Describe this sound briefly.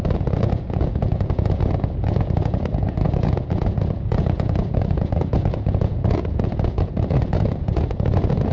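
Fireworks finale.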